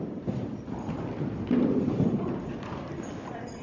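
Horses' hooves moving over the sand footing of an indoor riding arena, one horse passing close by; the sound starts suddenly and runs as a rough, uneven stream of hoofbeats.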